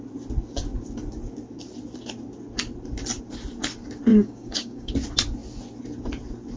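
Close-up mouth sounds of a person chewing a bite of margherita pizza: a run of small wet clicks and crunches from the crust, with a short throat sound about four seconds in.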